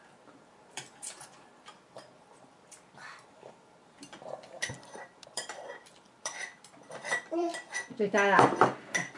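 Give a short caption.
Scattered, irregular clinks of a spoon and ceramic plate being handled on a high-chair tray.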